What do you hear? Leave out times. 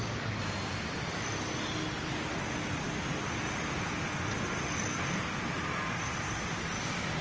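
Steady noise of road traffic, an even hum with no single vehicle standing out.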